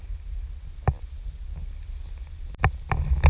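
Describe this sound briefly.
Sea kayak being paddled: a steady low rumble of water and wind, with bursts of paddle-stroke splashing and sharp knocks of the paddle on the hull.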